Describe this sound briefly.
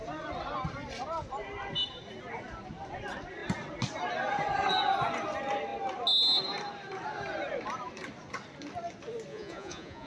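Players and spectators shouting and calling during a volleyball rally, with sharp smacks of the ball being hit. Short high whistle blasts sound several times.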